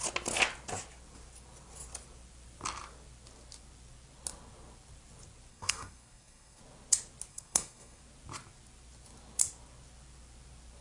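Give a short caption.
Plastic Lego pieces being handled and pressed together: irregular sharp clicks and snaps as plates go onto a Technic beam, some coming in quick clusters.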